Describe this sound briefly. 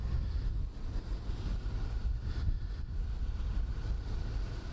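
Suzuki SFV650 Gladius V-twin motorcycle ridden on a wet road, heard from a microphone inside the rider's helmet: wind rush and engine at speed.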